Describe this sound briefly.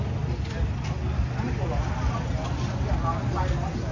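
A steady low rumble of nearby vehicle engines running, with voices chattering in the background.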